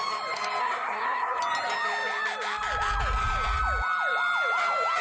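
Fire engine sirens: a fast yelp siren sweeping about three times a second over a steady siren tone that slowly falls in pitch, with a low rumble around the middle. The sound cuts off suddenly near the end.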